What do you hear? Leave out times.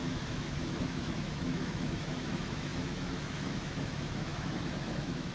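Concrete mixer truck running while wet concrete pours down its chute, a steady rushing noise over the low drone of the truck's engine.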